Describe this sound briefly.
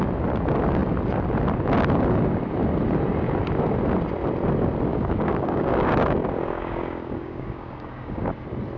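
Mil Mi-26T twin-turbine heavy helicopter flying away overhead: the rotor and turbine noise is mixed with heavy wind buffeting on the microphone.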